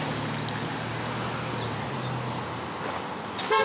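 Steady low hum of street traffic, then a single short vehicle horn toot near the end.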